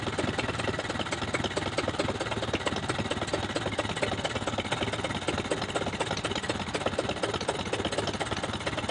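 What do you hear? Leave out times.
Mercury 25 hp two-stroke outboard motor.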